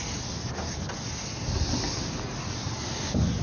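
Chalk scratching across a blackboard in a run of writing strokes, with a short low knock near the end.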